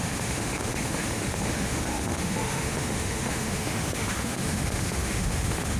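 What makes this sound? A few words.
rain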